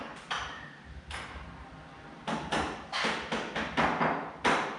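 A run of about ten sharp knocks on wood, a few scattered at first, then coming quickly and unevenly, several a second, from about two and a half seconds in.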